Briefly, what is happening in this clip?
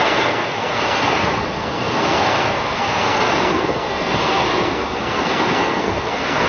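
Freight train passing through the station.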